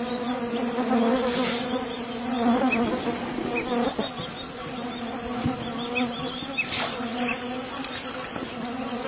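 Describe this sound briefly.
Flying insects buzzing steadily close by, a wavering drone that never stops, with a few scattered faint clicks.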